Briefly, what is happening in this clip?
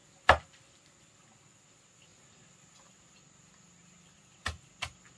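Chopping with a blade on a wooden block or board.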